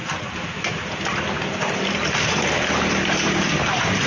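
Live fish thrashing in shallow water in a metal tank, splashing: a few short splashes, then a louder, longer run of splashing in the second half.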